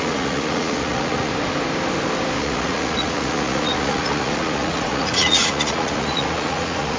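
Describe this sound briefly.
Diesel engine of heavy earthmoving machinery running with a steady low hum.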